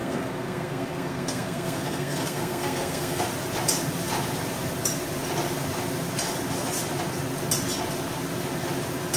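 Metal spatula stirring frying masala in a metal kadai, scraping and clinking against the pan about once a second, irregularly, over a steady low hum.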